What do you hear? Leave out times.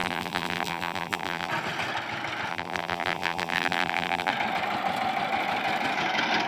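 Two-wheel power tiller's single-cylinder diesel engine running steadily as the machine tills the soil.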